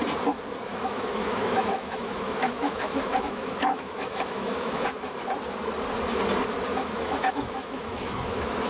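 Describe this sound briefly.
A mass of honeybees buzzing in a steady drone as a box of bees is shaken and knocked out into a wooden hive.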